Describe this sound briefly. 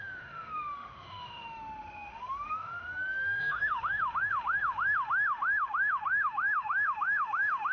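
Siren of a 2014 Mercedes-Benz Sprinter emergency ambulance under blue lights. It opens with a very fast warble, changes to a slow rising-and-falling wail.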